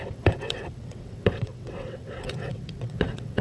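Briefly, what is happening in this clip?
Marker writing on a small handheld whiteboard: faint scratchy strokes broken by many irregular sharp taps against the board.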